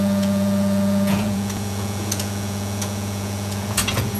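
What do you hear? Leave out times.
PET preform injection moulding machine running with a steady low hum.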